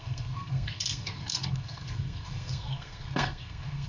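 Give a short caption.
Ratchet wrench clicking in short strokes, single clicks and quick runs of clicks, as a bolt is turned to set the engine's drive-belt tension.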